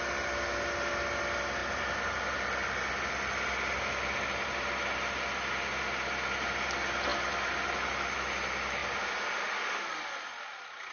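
John Deere compact utility tractor's diesel engine running steadily, fading away near the end.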